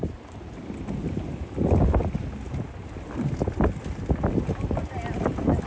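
Wind buffeting the microphone in uneven gusts while riding in an open buggy along a wooden jetty, with a couple of knocks from the ride.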